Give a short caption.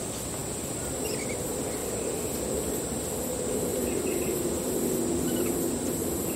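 Rainbow lorikeet calling while feeding.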